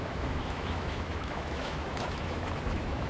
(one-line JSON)
{"title": "漁福漁港, Hsiao Liouciou Island - Small pier", "date": "2014-11-01 16:15:00", "description": "Waves and tides, Small pier\nZoom H2n MS +XY", "latitude": "22.35", "longitude": "120.39", "timezone": "Asia/Taipei"}